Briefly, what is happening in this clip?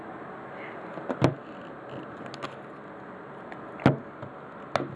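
Handling of a CD-RW pack and its plastic packaging: scattered sharp clicks and knocks.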